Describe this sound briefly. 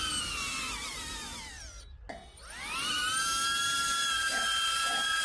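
DJI Avata drone's motors and ducted propellers whining at a steady high pitch.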